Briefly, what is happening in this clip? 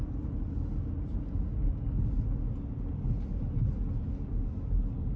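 Car driving, heard from inside the cabin.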